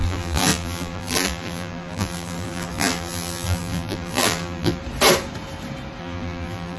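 A series of about seven short knocks and rustles at irregular intervals, as of objects being handled and set down, over a faint steady hum.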